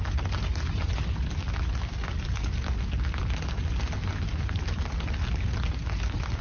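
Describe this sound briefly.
Steady patter of rain on a tarp overhead.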